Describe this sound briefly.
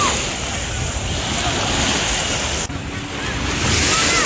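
Surf washing on the shore with wind buffeting the microphone.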